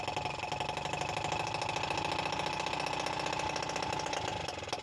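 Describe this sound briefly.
Stirlingkit M12b 2.6cc water-cooled four-stroke model gas engine running with a fast, even firing beat while it drives a small generator.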